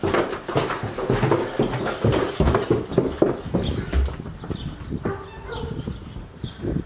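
Footsteps and knocks on wooden stairs and porch boards: a quick, irregular run of thuds and clacks, heaviest in the first half, with a couple of heavier low thumps.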